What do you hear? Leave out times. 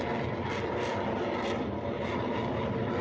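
Loud jet noise from the twin engines of an F/A-18 fighter flying a display.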